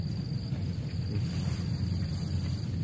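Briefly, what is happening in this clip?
A steady high insect drone over a steady low outdoor rumble, with a few brief rustling handling noises as a wet trap net is lifted and shaken.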